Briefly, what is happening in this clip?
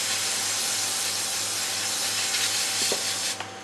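A drain pan knocks several times as it is set down under the vehicle.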